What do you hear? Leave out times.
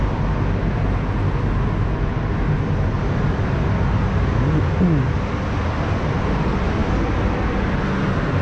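Paint spray booth ventilation running as a loud, steady rush of air.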